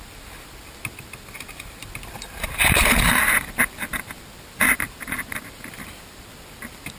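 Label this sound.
kayak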